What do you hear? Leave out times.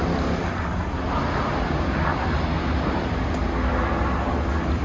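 Outdoor street ambience carried by a steady low engine rumble, with no single event standing out.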